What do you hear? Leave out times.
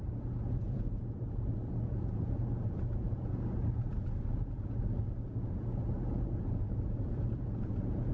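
Steady low rumble of a car driving along a road, its engine and tyre noise heard from inside the cabin.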